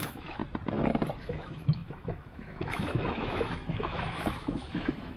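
Knocks and scuffs of people moving about in a small dinghy at the shore, then a rushing noise starting about three seconds in.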